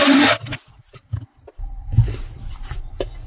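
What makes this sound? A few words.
fabric rustling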